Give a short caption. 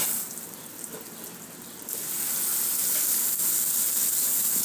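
A jet of water spraying onto a gas grill, hissing steadily with splashing off the metal lid and panel.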